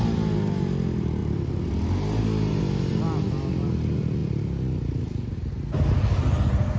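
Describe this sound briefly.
Royal Enfield motorcycles running at the roadside.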